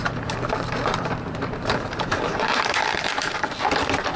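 Clear plastic packaging being handled, crinkling and crackling in an irregular run of small clicks that gets busier in the second half.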